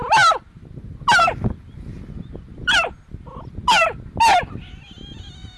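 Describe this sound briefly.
Bullfrog giving distress screams while a puppy harasses it.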